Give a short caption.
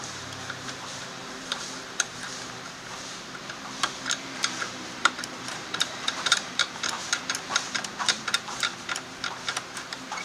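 Hand ratchet wrench clicking in irregular runs as bolts are worked.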